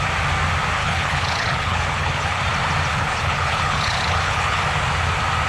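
Heavy diesel earthmoving machinery running at a steady low rumble, with a reversing alarm beeping on and off and a couple of brief high squeaks, about one and three and a half seconds in.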